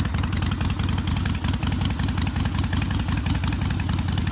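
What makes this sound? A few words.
motorcycle exhaust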